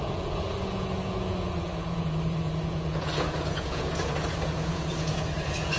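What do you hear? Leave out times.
Doosan hydraulic excavator's diesel engine running under load, its pitch rising and falling as the hydraulics work the arm. Over it come metallic clanks and bangs as scrap metal and the bucket strike the steel dump-truck bed.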